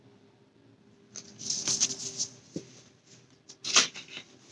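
Pages of a picture book being turned and handled: a paper rustle about one and a half seconds in, then a few short sharp flaps.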